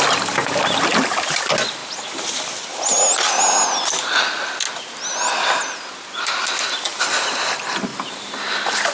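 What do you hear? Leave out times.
Fishing gear being handled in a small plastic boat: rustling and clatter.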